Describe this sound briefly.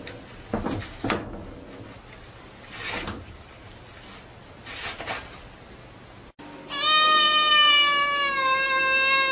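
Toilet paper rustling and unrolling in irregular bursts as a cat paws at the roll on its holder.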